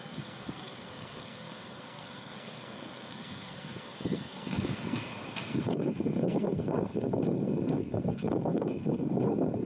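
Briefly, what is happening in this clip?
Coal-fired live-steam garden-railway locomotive with its auxiliary steam blower on, a steady hiss while boiler pressure is still low.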